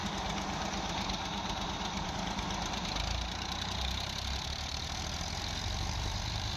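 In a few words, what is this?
tractor engine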